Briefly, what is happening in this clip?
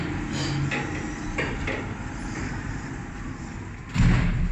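Large passenger lift with stainless-steel sliding doors, running with a low hum and a few light clicks.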